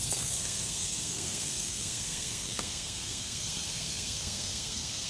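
Steady outdoor ambience: an even, high-pitched hiss with a low rumble underneath, and a faint click about two and a half seconds in.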